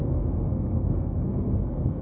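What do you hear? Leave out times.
Car driving steadily along a road: a constant low rumble of tyre, road and engine noise.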